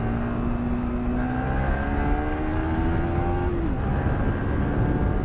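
Yamaha R15 V3's single-cylinder engine pulling hard under acceleration, its pitch rising steadily, then dropping at a gear change about three and a half seconds in and picking up again. Heavy wind rush runs over the microphone throughout.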